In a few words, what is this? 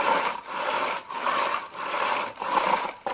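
polishing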